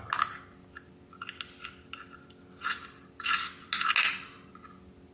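A small metal tool scraping and clicking against a jar of solder paste as paste is scooped out: a handful of short, light scrapes, the loudest pair about three and a half seconds in.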